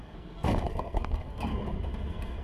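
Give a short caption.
A steady low rumble.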